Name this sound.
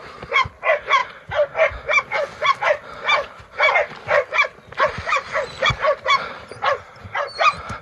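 dog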